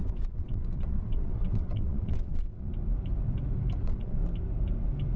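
Steady low engine and road rumble inside the cabin of a 2016 BMW 340i, its B58 turbocharged inline-six running without revving. Faint light ticks repeat about three times a second over it.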